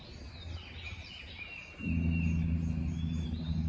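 Birds calling faintly at dawn, short chirps and whistles. About two seconds in, a low steady hum joins them.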